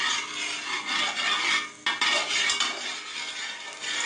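Metal ladle stirring and scraping around the bottom of a steel cooking pot with a little oil in it, a continuous scratchy rasp that breaks off briefly about two seconds in.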